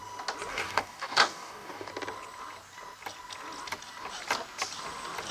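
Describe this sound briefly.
Electric motor and gearbox of a radio-controlled scale crawler whining steadily as it creeps along, with scattered clicks and knocks from the truck working over rocks and roots.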